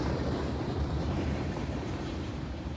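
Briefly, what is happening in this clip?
Freight train cars rolling past at close range.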